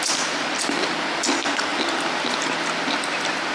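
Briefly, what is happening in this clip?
Light clicks and taps of eating at a table.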